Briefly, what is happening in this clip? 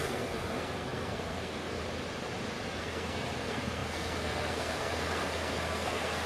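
Waves breaking and surf rushing, with wind buffeting the microphone and a low steady hum underneath.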